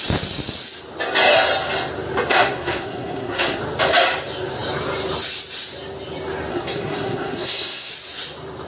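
Steel dishes and utensils clattering as they are handled and set down in a kitchen dish rack, with a few short bursts of hiss.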